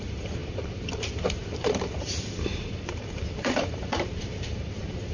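A few sharp plastic clicks and light clatter from a clear plastic toy bus filled with sweets being handled and set down on a tile floor, the loudest click a little past the middle.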